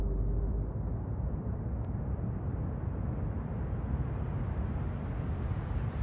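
Sound-design rumble for a logo intro: a steady low roaring whoosh, like a passing jet, whose hiss slowly rises in pitch as it builds.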